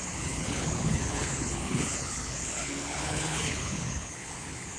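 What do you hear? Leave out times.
Blade 130 X micro RC helicopter in flight: a continuous high-pitched electric motor whine with rotor buzz, its pitch bending up and down as the rotor speed changes.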